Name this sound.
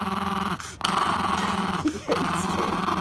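dog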